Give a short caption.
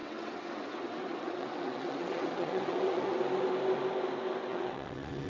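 Late model race cars on a short-track oval.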